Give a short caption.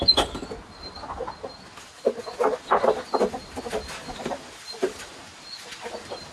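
Birds calling: clusters of short, low clucking calls, with a couple of brief runs of quick, high chirps.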